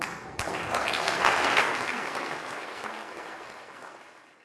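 Audience applauding. The clapping builds over the first couple of seconds, then fades out and cuts to silence near the end.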